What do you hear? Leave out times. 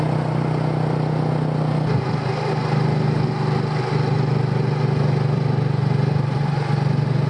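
Motor scooter engine running steadily while riding along with a sidecar attached, with road and wind noise.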